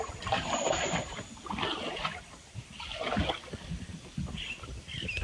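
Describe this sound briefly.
Water splashing and sloshing as a swamped kayak is handled in shallow river water among branches, with scattered knocks.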